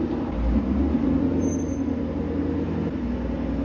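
Supercharged Ford Mustang engine running at low speed as the car is driven slowly into the garage, a steady rumble that grows a little deeper about half a second in.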